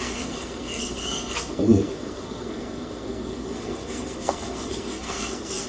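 Chef's knife sawing through seared ribeye steak on a wooden cutting board: quiet rasping strokes of the blade through the crust and against the board, with one brief low thump about one and a half seconds in.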